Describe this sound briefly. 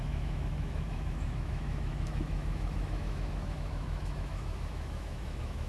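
Heavy diesel engine of earthmoving machinery running steadily, a deep low sound with no sharp changes.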